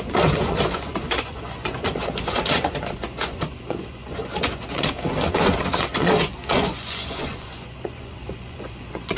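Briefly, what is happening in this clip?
Leftover bits of a Nike Air Force 1's tear-away upper layer being picked and peeled off by hand.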